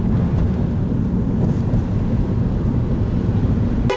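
A car on the move: steady low road and engine rumble that cuts off suddenly near the end.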